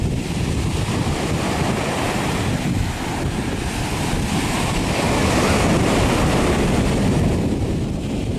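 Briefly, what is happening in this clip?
Ocean surf breaking and washing up the beach.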